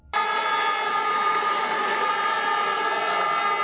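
A loud, steady, horn-like tone with several pitches held together. It starts abruptly just after the start and holds unchanged.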